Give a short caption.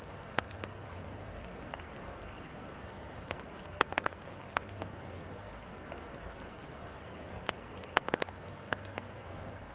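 Steady rain hiss.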